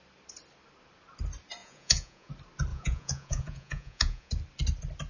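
A single click, then typing on a computer keyboard from about one and a half seconds in: a run of quick, uneven keystrokes.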